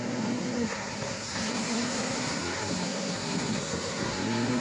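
Jet ski engine running at speed, holding a steady pitch. The pitch drops away about a second in, comes back, then swings quickly up and down several times near the end.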